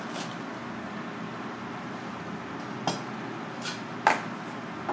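Kitchen knife cutting a breaded, deep-fried fish cutlet on a plastic cutting board: a few sharp knocks of the blade on the board, the loudest about four seconds in, over steady background noise.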